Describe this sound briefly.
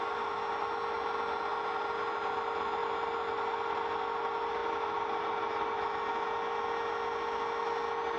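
Trim router spindle on an MPCNC Primo CNC machine running steadily with a high whine while its 1/8-inch single-flute end mill cuts through plywood.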